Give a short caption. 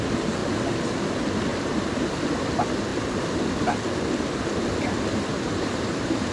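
Stream water running over stones, a steady rush.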